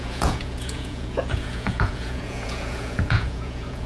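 A silicone spatula working thick soap batter in a plastic tub, knocking and tapping against the tub about four times over a few seconds.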